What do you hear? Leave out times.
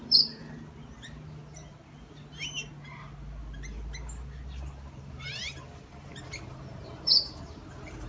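Wild birds giving short, sharp chirps and calls at irregular intervals.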